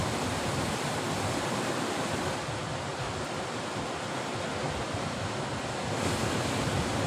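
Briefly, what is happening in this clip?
Ocean surf breaking and washing onto a sandy beach and rocks.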